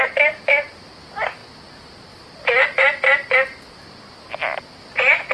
Frogs chirping, Ecological pool
Zoom H2n MS+XY